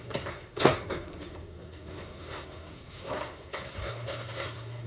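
Folding knife slitting the packing tape on a cardboard shipping box, then the flaps being pulled open. Short scrapes and crackles, the sharpest about a second in, with cardboard rustling.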